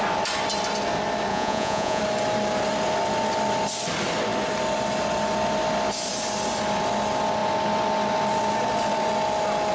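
Steady, loud machinery hum with several steady whining tones from a CNC forging hammer and its drive running in a forge shop, with a short hiss about four seconds in and a longer high hiss a little after six seconds.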